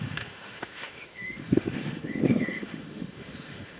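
Short bird chirps over irregular low, dull thumps and rustling of footfalls on grass, the thumps loudest around the middle.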